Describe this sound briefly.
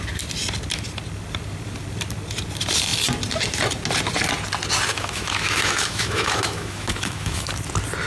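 Handling of a plastic CD jewel case and its paper booklet: scattered light clicks of the plastic case and short rustles of paper as the booklet is slid out and opened, with a steady low hum underneath.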